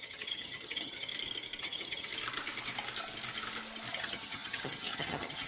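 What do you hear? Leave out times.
Electric hand mixer running, its beaters whisking raw eggs in a stainless steel pot with a steady motor whine.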